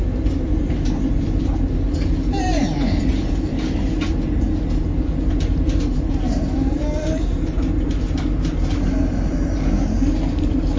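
A dog whining in a few short, high whimpers that slide up and down in pitch, over a steady low hum. The whining is the stress of a dog that wants to eat but is holding back from its food.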